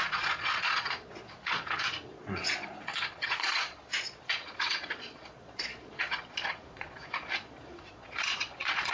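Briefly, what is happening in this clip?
Plastic gears and parts of a build-your-own wind-up clock kit clicking and clattering as they are handled and fitted onto their pins in the clear plastic frame.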